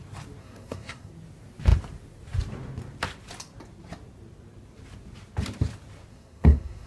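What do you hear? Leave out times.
Scattered, irregular steps and scuffs on a wooden floor: light taps with a few heavier thumps.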